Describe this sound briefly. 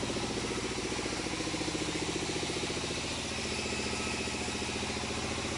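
Sawmill engine running steadily: a low drone with a rapid, even firing beat and a hiss of machinery above it.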